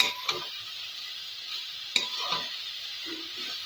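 Red amaranth leaves sizzling in a metal wok while a spatula stirs them: a steady frying hiss, with a few sharp scrapes and knocks of the spatula on the pan near the start and about two seconds in. The greens are being stir-fried until their raw smell is cooked off.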